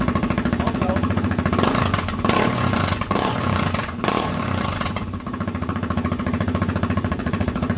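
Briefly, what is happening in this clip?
Suzuki LTZ 400 quad's single-cylinder four-stroke engine running through a Leo Vince aftermarket exhaust with a racing end cap.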